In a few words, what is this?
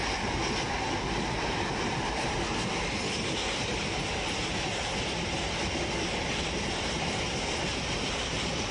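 freight train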